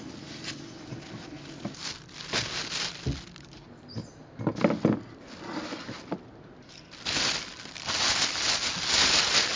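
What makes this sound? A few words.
plastic bag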